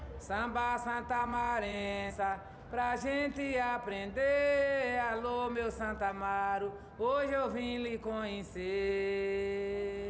Ladeira do Carmo, Salvador - BA, Brasil - Samba da Dona Chica
Atividade requisitada para a disciplina de Sonorização, ministrada pela professora Marina Mapurunga, do curso de cinema e audiovisual da Universidade Federal do Recôncavo da Bahia (UFRB). Audio captado no Museu Casa do Benin.